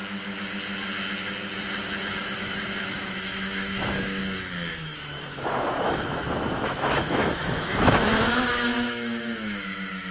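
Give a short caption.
Multirotor drone's electric motors and propellers humming, heard from a camera mounted on the craft.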